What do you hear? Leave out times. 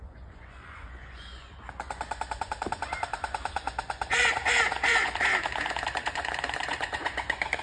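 White stork clattering its bill.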